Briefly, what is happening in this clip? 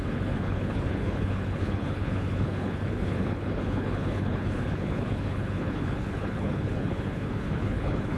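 Bajaj Pulsar N160's single-cylinder engine running steadily at highway cruising speed, under heavy wind and road rush on a helmet-mounted microphone.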